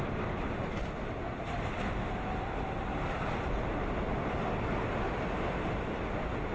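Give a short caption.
Typhoon-force wind and driving rain blowing steadily and loudly, buffeting the microphone.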